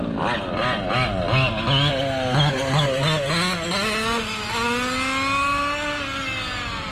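Small gas engine of a McD XR5 RC buggy running under quick throttle changes, its pitch swinging rapidly up and down, then climbing and holding higher for a couple of seconds before falling near the end.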